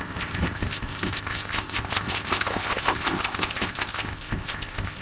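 Wind on the microphone and water against a small boat, a steady low rumble with many irregular knocks and splashes.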